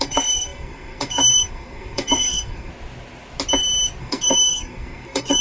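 Hybrid solar inverter's control panel beeping as its buttons are pressed to page through the display: six short, high beeps about a second apart, each starting with the click of a button press.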